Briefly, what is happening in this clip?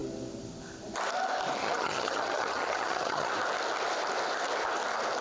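The last chord of an acoustic string band (fiddle, guitars, upright bass) dies away.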